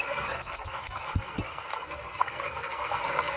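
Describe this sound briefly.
Kolibri ninja sunbird singing.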